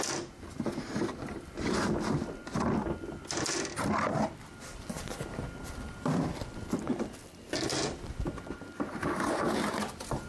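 Unpacking noises: clear plastic dehydrator trays set down and stacked on a table and cardboard packing pulled from a box, heard as several separate clatters and rustles a second or two apart.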